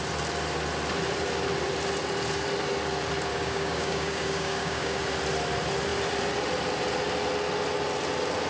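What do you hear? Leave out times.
Bobcat 773 skid-steer loader's diesel engine running steadily under load with a steady whine.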